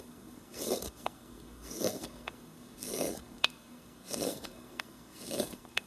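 Straight carving knife shaving a green alder spoon blank: five even slicing strokes a little over a second apart, each a soft scrape, with faint ticks between them.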